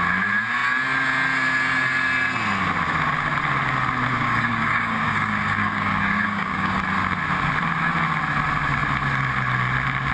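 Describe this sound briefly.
Ski-Doo snowmobile engine running at a steady cruising speed.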